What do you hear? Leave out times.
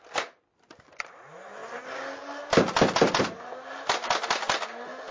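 Dart Zone Savage Spin foam-dart blaster.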